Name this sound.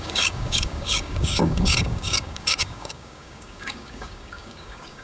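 knife scraping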